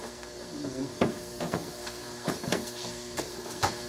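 Plastic front bumper cover of a Lexus IS being pushed and lined up onto the car's front end: a string of short clicks, taps and knocks, irregular and spaced about half a second apart, over a faint steady hum.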